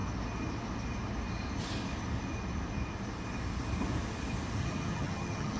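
Two coupled ALn 668 diesel railcars running slowly into the station: a steady low diesel rumble with a thin steady high tone over it. A short hiss comes about one and a half seconds in.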